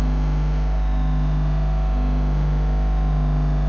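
Steady electrical mains hum in the recording, a low buzz with a ladder of higher overtones, unchanging throughout.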